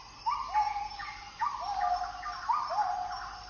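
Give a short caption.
Birds calling in bouts of short falling whistled notes, with a fast series of short chirps, over a steady high insect drone.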